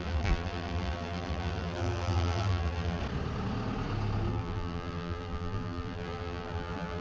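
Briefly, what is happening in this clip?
John Deere 5085M tractor's diesel engine idling steadily.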